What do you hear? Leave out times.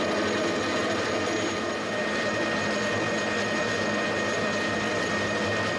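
A Contimac metal-cutting band saw runs, sawing through a small metal rod.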